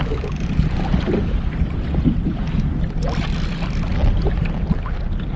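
Wind buffeting the microphone and water lapping against a kayak's hull, with scattered small knocks and splashes.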